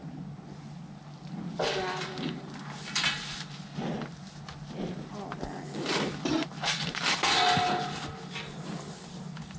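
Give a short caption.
Cattle shuffling in a pen and squeeze chute, with faint scattered knocks and rattles of the panels.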